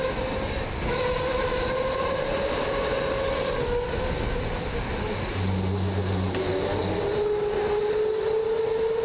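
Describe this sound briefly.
Electric go-kart motor whining at speed, its pitch climbing along each straight and dropping back as the kart slows into the corners, over a steady rushing noise.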